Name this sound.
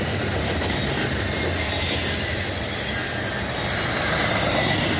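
freight train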